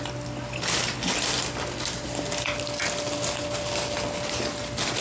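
Close-up eating by hand: chewing and mouth sounds with scattered sharp clicks from handling food and dishes, over a faint steady hum.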